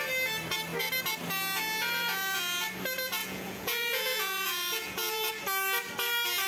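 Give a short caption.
Tour bus telolet horns playing multi-tone tunes, the notes stepping up and down one after another without a break.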